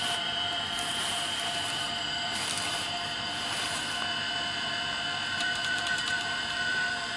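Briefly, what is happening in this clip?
Sperry aircraft gyro rotor spinning at full speed, a steady high whine of several held tones; the gyro is up to speed and rigid.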